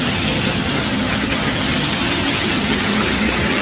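Steady rushing noise from a BMW iX on a roller test bench as its wheels turn on the rollers, with faint held tones in the background and a single low thump near the end.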